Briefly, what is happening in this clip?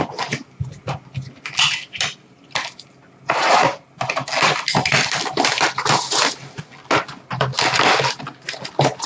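Cardboard hobby box of Upper Deck SP Authentic hockey cards being opened and its card packs pulled out and stacked.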